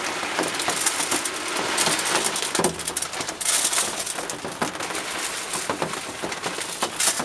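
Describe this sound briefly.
Bird seed pouring from a plastic bag into a plastic feeder hopper: a continuous rattling hiss of small seeds, with the bag crinkling, swelling louder a couple of times.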